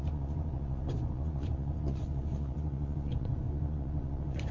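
Fishing boat's engine idling with a steady low rumble, with a few faint clicks over it.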